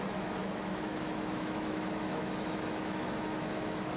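Steady drone of a running engine, with a constant hum held throughout.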